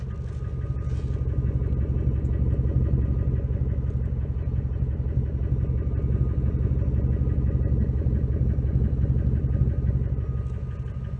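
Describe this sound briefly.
2003 Ford Expedition's 5.4-litre two-valve V8 idling steadily through a cat-back exhaust with a single-chamber free-flow muffler.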